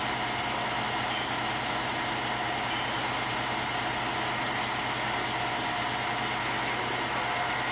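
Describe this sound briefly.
Heavy diesel engine running steadily at a raised speed.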